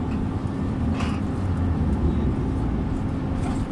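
Volvo Carrus City bus running along, heard on board: a steady low engine and drivetrain drone with a held hum. Two short higher rattling noises come about a second in and near the end.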